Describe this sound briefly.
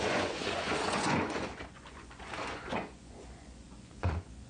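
Paper food wrappers crinkling and rustling as they are unfolded and handled, in irregular spells with short quieter pauses, with occasional light knocks of takeaway boxes being moved about on a wooden table.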